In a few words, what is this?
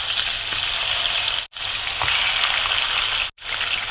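frying meat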